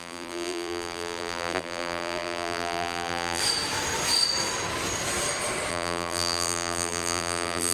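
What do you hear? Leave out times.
R46 subway train pulling out of the station.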